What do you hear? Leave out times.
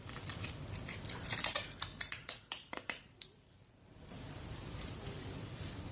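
Snap-off utility knife blade cutting and scraping through thin plastic from a bottle: irregular runs of sharp clicks, crackles and scrapes, broken by two short near-silent gaps.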